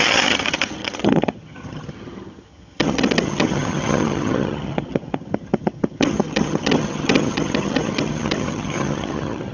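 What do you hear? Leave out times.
Primed Pyrotechnics 'Raise the Stakes' 232-shot compound firework cake (25 mm and 30 mm tubes) firing: fast runs of sharp shots, one after another, broken by two short lulls.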